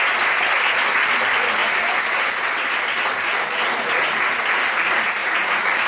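Audience applauding steadily: many people clapping together, a dense, even patter that holds at the same level throughout.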